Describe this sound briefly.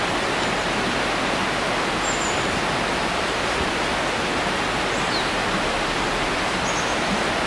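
Steady, even rushing noise of open-air ambience, with a few faint, short, high chirps scattered through it.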